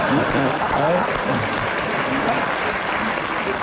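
Studio audience applauding and laughing.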